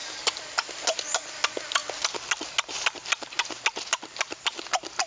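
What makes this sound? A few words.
mouth smacking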